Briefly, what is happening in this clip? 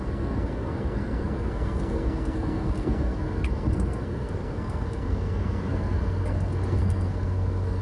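Steady low road and engine rumble of a car cruising on a highway, heard from inside its cabin.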